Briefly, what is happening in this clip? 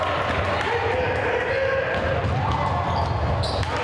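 Basketball game sound in a gym: a basketball dribbling on the hardwood under continuous crowd and player voices.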